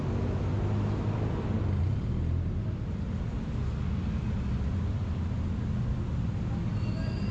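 Steady low rumble with no distinct events. A brief, faint high whistle comes near the end.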